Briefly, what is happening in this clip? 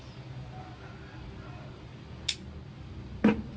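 Hard plastic clicking and knocking as a clear plastic jar is handled and worked with small hand tools: about ten sharp, separate clicks at irregular intervals.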